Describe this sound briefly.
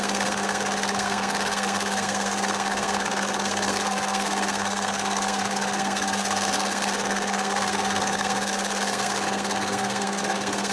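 Home-movie film projector running: a steady whirring hum with a constant pitch.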